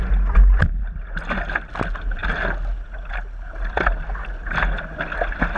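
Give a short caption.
Water splashing and slapping against the nose of a stand-up paddleboard running downwind through choppy water, with wind buffeting the microphone in a steady low rumble.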